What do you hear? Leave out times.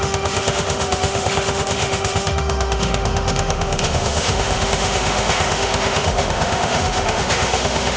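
Wooden fishing boat's engine running steadily under way, with a rapid, even chugging.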